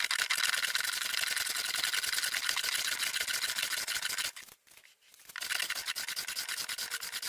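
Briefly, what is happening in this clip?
Metal hand plane taking rapid, repeated cutting strokes along a rough wooden beam, a run of rasping shavings.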